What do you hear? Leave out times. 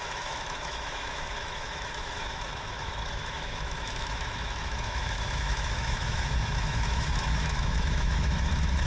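Falcon 9 first stage's nine Merlin 1D engines heard at a distance during ascent.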